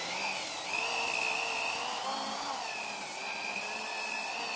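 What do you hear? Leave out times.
Electric drill spinning a sanding disc on a backing pad against the cut ends of pine boards: a wavering motor whine over the rasp of abrasive on wood.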